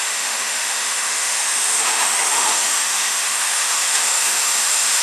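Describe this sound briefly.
Tyco HO-scale GG1 model locomotive and its freight cars running on the track.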